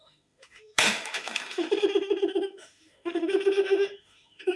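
A young child giggling and laughing in three quick bursts of short, rapid 'ha-ha' pulses, starting about a second in.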